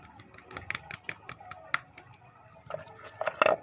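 A quick run of light clicks and taps about a second in, then a louder bump and rustle near the end as a hand handles the phone close to its microphone.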